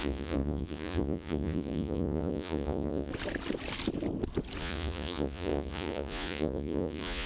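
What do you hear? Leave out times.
Wind buffeting the microphone while a kayak is paddled, with the paddle blades repeatedly dipping and splashing in choppy water.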